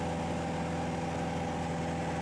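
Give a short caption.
Piper PA-28 light aircraft's piston engine and propeller droning steadily, heard inside the cabin.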